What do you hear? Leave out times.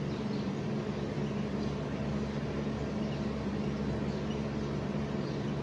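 Felt-tip marker writing on a whiteboard, faint short strokes over a steady low hum with no change in level.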